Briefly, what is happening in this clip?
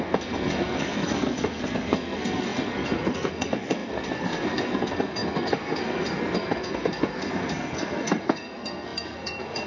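A passing train: first a low engine hum as it approaches.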